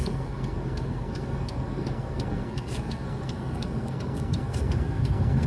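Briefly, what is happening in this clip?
Car engine idling, heard from inside the cabin.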